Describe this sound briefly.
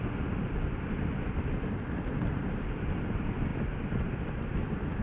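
Motorcycle at steady cruising speed: a constant rush of wind and road noise from the moving bike, mostly a low rumble.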